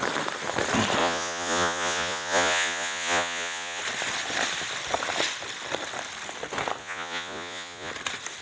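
Dry play sand pouring from its plastic bag into a metal cooking pot already part-filled with sand: a continuous grainy hiss full of small crackles, with the bag crinkling. It tapers off over the last few seconds.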